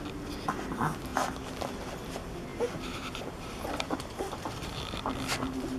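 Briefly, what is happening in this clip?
Two-week-old Alapaha Blue Blood Bulldog puppies nursing from their mother: faint suckling clicks and smacks, with a few short, soft squeaks and grunts.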